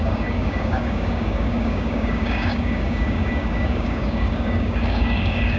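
Steady low drone of a diesel commuter train idling at the platform, with a constant hum over it. About five seconds in, a higher steady tone joins.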